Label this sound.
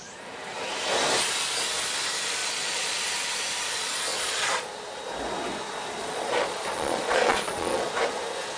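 vacuum cleaner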